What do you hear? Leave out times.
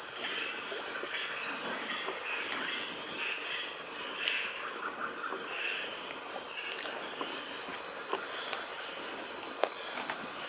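Steady chorus of insects, a continuous shrill drone, with softer scattered chirps and calls underneath.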